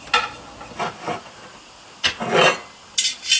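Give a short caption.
Handling noises from putting up a metal hanging rail under a kitchen cupboard.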